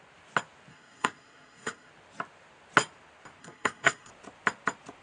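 Chef's knife slicing a cucumber into thin strips on a wooden cutting board: sharp knocks of the blade on the board, spaced out at first, then quickening to about three or four a second from about halfway through.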